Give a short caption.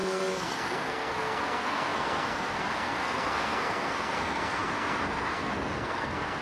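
Steady road and wind noise from a car driving through city traffic.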